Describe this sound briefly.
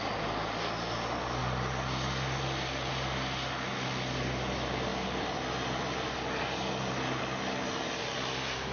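The two Rolls-Royce Tyne turboprop engines of a Transall C-160 run as the aircraft rolls along the runway.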